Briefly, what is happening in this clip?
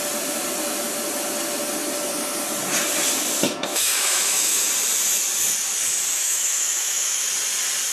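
Plasma cutter cutting sheet steel: a loud, steady hiss of the arc and its air stream.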